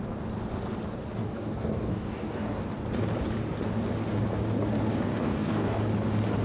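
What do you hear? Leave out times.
Outboard-powered center-console boat running at speed.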